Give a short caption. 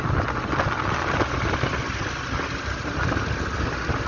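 Auto-rickshaw engine running steadily under way, heard from inside the open passenger compartment, with road and wind noise rushing past.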